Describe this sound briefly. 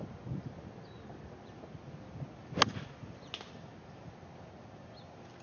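A golf iron striking the ball off fairway grass.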